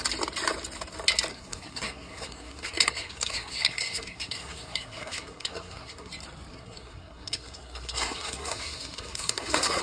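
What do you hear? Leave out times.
Live crabs in a metal pot, their shells and legs scraping and clicking against each other and the pot, with scattered sharper clicks.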